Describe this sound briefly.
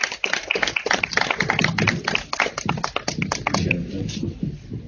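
A small crowd clapping.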